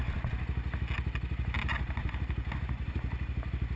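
Suzuki DR650's single-cylinder four-stroke engine idling with an even, steady beat, with a few scattered clicks and clatter over it.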